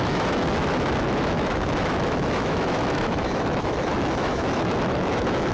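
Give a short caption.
Moving boat: loud, steady wind noise on the microphone mixed with the boat's engine, without a break.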